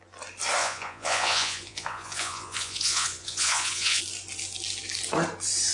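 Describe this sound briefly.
Clear packing tape being peeled and torn off a cardboard box in repeated pulls.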